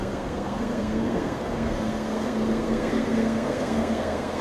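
Motorboat engine running, a steady note that rises slightly in pitch about a second in and fades out near the end, over a constant rush of wind and water noise.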